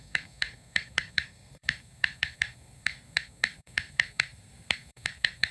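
A run of about twenty short, sharp clicks, irregularly spaced at roughly three a second, with the last one near the end.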